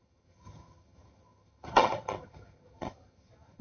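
A plate of cooked meat set down on a wooden table: a few separate knocks and rustles, the loudest about two seconds in, with handling noise at the table near the end.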